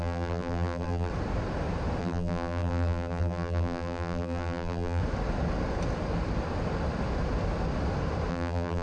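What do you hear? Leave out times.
Steady rushing airflow and engine noise inside a Boeing 737-800 cockpit on short final approach, with a low rumble underneath and no distinct impacts.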